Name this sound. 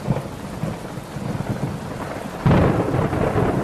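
thunderstorm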